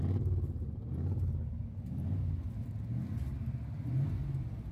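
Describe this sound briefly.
Exhaust of a 1984 Chevrolet pickup truck engine running steadily, heard at the tailpipe, with a slow, regular rise and fall in its note.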